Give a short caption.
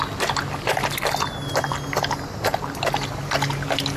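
Basset hound lapping water from a stone birdbath.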